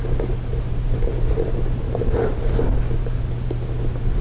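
Soft rustling and light clicks of a leather bag strap being handled and threaded through the bag's fittings, with a louder rustle about two and a half seconds in.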